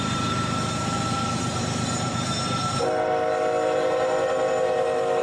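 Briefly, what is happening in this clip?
Diesel locomotive horn sounding three blasts over a running diesel engine.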